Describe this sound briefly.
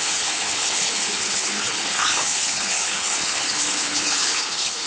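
Thick plantain gravy sizzling in a pan with its water almost boiled off.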